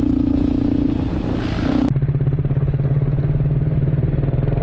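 Dirt bike engine running at steady revs. About two seconds in it cuts abruptly to a lower steady note, held while the bike rides up on its back wheel in a wheelie.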